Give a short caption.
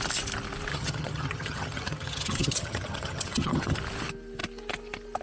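A steady noisy rush of wind and rain on the tent fabric.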